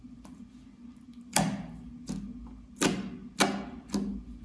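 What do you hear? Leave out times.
Slime being pressed and poked with fingertips, giving about five sharp sticky clicks and pops.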